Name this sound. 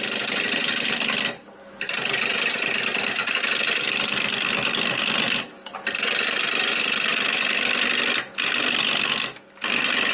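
wood lathe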